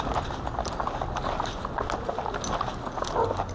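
Footsteps of someone walking on a concrete sidewalk, heard from a body-worn camera, mixed with small knocks and rattles as it jostles. One sharper click comes a little past halfway.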